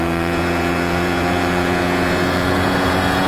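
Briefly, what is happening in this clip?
Small two-stroke VéloSolex moped engine running under way.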